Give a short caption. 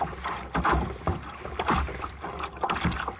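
Water rushing and splashing irregularly against a sailing yacht's hull while it is under way, with gusts of wind rumbling on the microphone.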